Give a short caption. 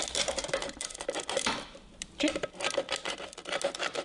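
A knife blade cutting around a thin metal tin: a fast, irregular run of scraping clicks as the blade works through the tin-plate.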